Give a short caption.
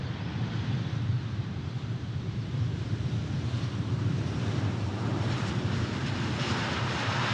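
Jet airliner's engines passing by.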